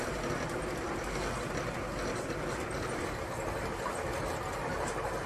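Steady rumble and hiss of a VIA Rail passenger train under way, heard from inside the passenger cabin.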